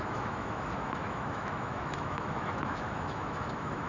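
A few scattered, sharp tennis-ball pops, three in all, over a steady background hiss.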